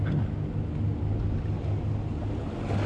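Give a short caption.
Small waves washing and lapping over sand and rocks at the water's edge, with wind rumbling steadily on the microphone.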